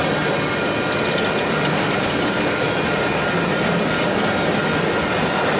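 Union Pacific coal train cars rolling past, a steady loud rumble and roar of steel wheels on the rails.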